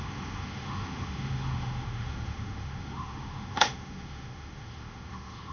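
Hands working a motorcycle's wiring harness while tapping into the signal-light wire, with one sharp click about three and a half seconds in over a steady low hum. Faint high chirping notes repeat in the background.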